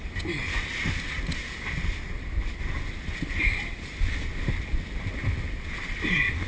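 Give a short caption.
Caver crawling through a tight cave passage: clothing, gloves and the helmet camera scraping and rubbing against rock.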